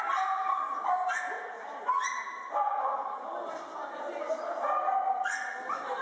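A small dog barking and yipping repeatedly, in short excited calls during an agility run.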